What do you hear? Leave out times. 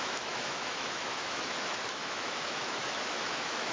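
Heavy rain pouring onto wet pavement, a steady even hiss with no let-up.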